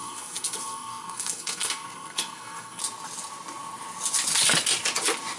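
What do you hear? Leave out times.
Paper envelope being opened by hand and a card slid out: scattered rustling and tearing of paper.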